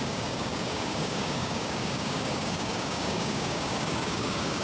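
Steady rushing noise of breaking surf from the tsunami's incoming wave front.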